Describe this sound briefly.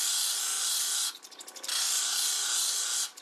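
An opal held in the fingers and pressed against a spinning fine polishing wheel of a lapidary cabbing machine, in repeated strokes.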